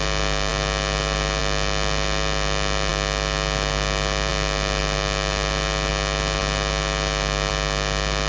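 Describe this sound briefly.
Steady electrical buzz with many even overtones, unchanging throughout: interference noise that the uploader puts down to the power inverter running the lights.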